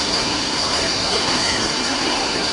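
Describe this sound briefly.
Beef steak sizzling on a fire-heated river stone: a steady hiss of fat and juices frying against the hot rock.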